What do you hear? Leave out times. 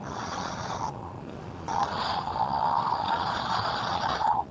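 Bursts of hissing noise on a video-call line, four in a row with short gaps.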